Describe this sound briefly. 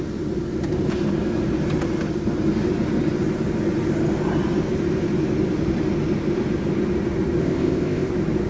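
Steady low hum of the Chevrolet Optra's engine idling, heard from inside the cabin.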